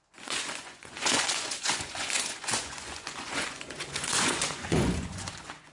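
Clear plastic air-column cushion wrap crinkling and crackling irregularly as it is pulled open and off a boxed item, with one sharper, louder crinkle about five seconds in.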